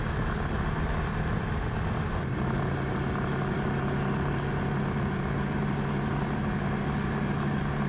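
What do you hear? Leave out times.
Suzuki GrassTracker BigBoy's single-cylinder engine running steadily at cruise, under a steady rush of wind and road noise.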